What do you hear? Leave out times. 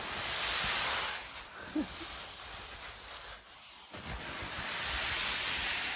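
Snow sliding off the fly of a Hilleberg Nammatj 2 GT tent as a hand pushes the snow-laden fabric up from inside, a long rush of noise with rustling nylon.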